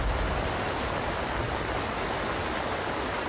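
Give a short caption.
Steady heavy rain in a thunderstorm.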